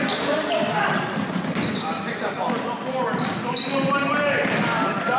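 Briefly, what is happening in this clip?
Live basketball play in a large gym: sneakers squeaking on the hardwood floor, the ball bouncing, and players and onlookers calling out, all echoing.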